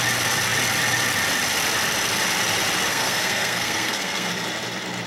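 Craftsman 6-inch metal lathe running under its half-horsepower electric motor, spindle and chuck turning with the lead screw gears engaged, a steady mechanical whirr. About three and a half seconds in it is switched off and the sound fades as the lathe winds down.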